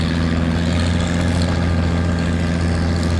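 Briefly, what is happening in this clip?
Antique tractor engine running loud and steady, holding one constant engine speed with no revving.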